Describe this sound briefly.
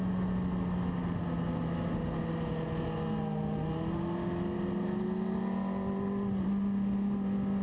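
Onboard sound of a motorcycle ridden hard on a race track: its engine note climbs and falls with the throttle, with a few sudden pitch jumps at gear changes, over a steady rush of wind.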